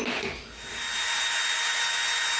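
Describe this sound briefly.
A sharp knock.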